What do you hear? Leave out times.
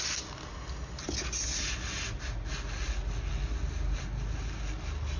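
A styrofoam block being slid over a cardboard box top and through a battery-heated hot wire.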